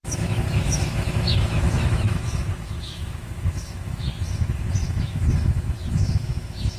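Small birds chirping outdoors: many short, high calls one after another, over an uneven low rumble.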